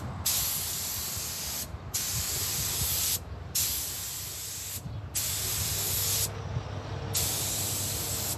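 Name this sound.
spray gun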